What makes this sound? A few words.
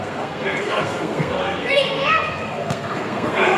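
soccer ball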